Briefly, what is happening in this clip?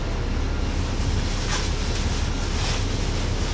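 Diesel engine of a NABI 416.15 suburban-style transit bus heard from the front seat, idling steadily while the bus stands still.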